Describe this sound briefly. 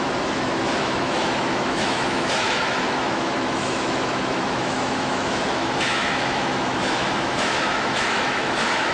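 Loud, steady drone of heavy machinery with a low hum running under it, broken by short bouts of clatter a couple of times.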